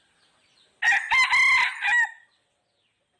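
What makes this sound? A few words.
rooster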